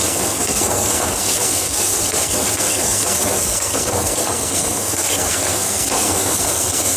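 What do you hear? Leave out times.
Ginger-garlic paste and whole spices sizzling in hot oil in a steel wok over a high gas flame, with a metal ladle stirring and scraping in the pan. The sizzle starts sharply at the outset and stays steady.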